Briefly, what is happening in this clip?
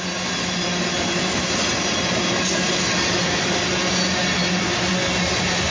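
Norfolk Southern covered hopper cars rolling past, a steady noise of steel wheels on rail with a steady low hum under it.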